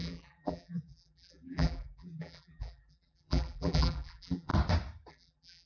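A basketball bouncing on a hard concrete court: a handful of sharp, irregular bounces, with the loudest ones bunched together about three and a half to five seconds in.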